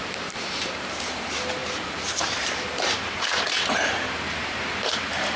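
Steady low hiss with a few short rustling scuffs about three seconds in and again near the end.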